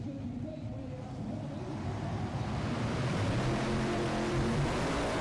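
Four-engine modified pulling tractor with supercharged engines running low, then opening up to full throttle about two and a half seconds in as it starts its pull against the weight sled, becoming very loud and steady.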